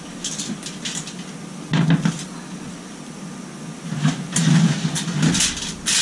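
A sharp clunk about one and a half seconds in, then a run of crisp crinkling and rustling as a crumpled sheet of aluminium foil is handled and laid on a glass cooktop.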